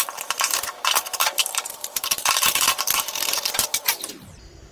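Rapid plastic clicks and knocks as a Proskit MT-2207 analog multimeter is handled, turned face-down on a wooden workbench and its back battery and fuse cover is opened. The clatter stops about four seconds in.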